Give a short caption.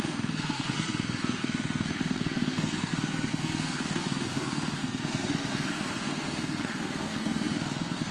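Two-stroke dirt bike engines revving hard in deep mud, the pitch rising and falling again and again as the throttle is worked.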